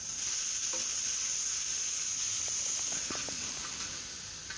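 Pieces of grass carp and silver carp sizzling steadily in hot oil on a plow-disc cooker, with a few scrapes of a metal spatula turning them around the middle.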